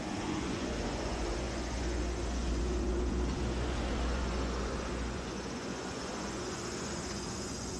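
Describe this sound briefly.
A vehicle passing.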